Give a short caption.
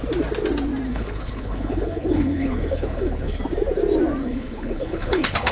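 Show pigeons cooing in a loft.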